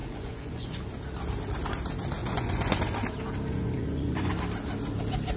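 A domestic pigeon's wings flapping as it flies in and lands on an outstretched hand of seed. The flutter is loudest about two and a half seconds in.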